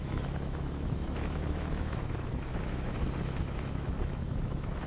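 Wind buffeting the microphone of a moving motorcycle, with the engine's steady low hum underneath.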